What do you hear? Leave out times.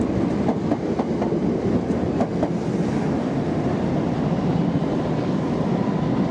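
Electric multiple-unit trains running along the platform.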